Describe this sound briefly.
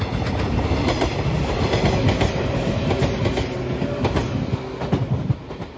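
JR 115-series electric train passing close by.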